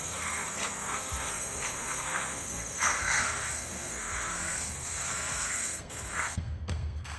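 Airbrush hissing steadily as it blows air and yellow paint onto a vinyl figure cape between coats, swelling slightly with each pass, then cutting off about a second before the end, followed by a few clicks.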